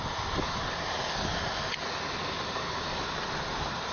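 Steady rushing noise of wind on the microphone and moving water, with one sharp click about one and a half seconds in.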